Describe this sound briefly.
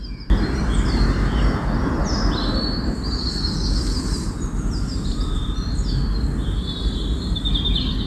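Small birds chirping and singing in many short calls and trills over a steady low rumble.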